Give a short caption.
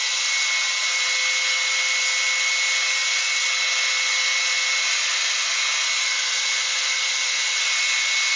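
Vacuum cleaner running steadily, its hose and brush nozzle drawing dust off a vintage television chassis.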